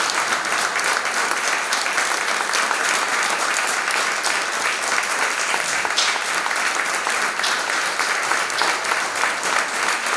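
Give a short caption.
Audience applauding.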